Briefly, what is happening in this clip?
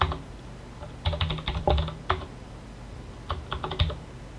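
Typing on a computer keyboard: quick runs of keystrokes in short bursts with brief pauses between them, as shell commands are entered.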